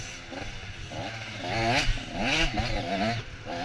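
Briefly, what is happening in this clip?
Off-road dirt bike engine revving up and down over and over as it is ridden hard over rough ground, with frequent knocks and rattles mixed in.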